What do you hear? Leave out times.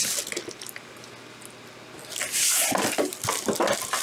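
Clear plastic shrink wrap being torn off sealed trading-card boxes and crumpled, in irregular crinkling rustles with a few short knocks from the boxes being handled.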